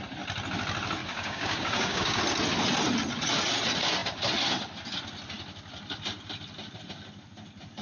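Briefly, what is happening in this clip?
A diesel tractor drives past on a road.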